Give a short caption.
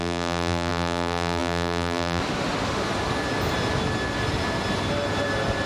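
E3 series Shinkansen standing at a platform with its onboard equipment running in a steady hum.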